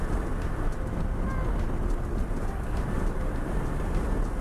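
Wind rushing over the rider's camera microphone together with motorcycle engine and road noise while cruising on a highway: a steady, even rush with no gear changes or revving.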